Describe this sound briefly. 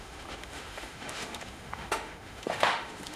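Scuffling movement of soldiers over a rubble-strewn floor above a steady low background noise.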